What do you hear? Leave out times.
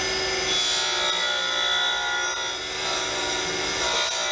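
Reid surface grinder's abrasive wheel grinding the steel back rail of the chuck with the side of the wheel.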